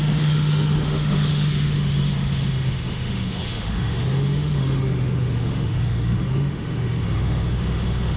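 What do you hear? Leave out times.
Diesel engine of a Peterbilt semi-truck pulling a loaded lowboy trailer, heard from the load behind the cab. The engine holds a steady drone for most of the time.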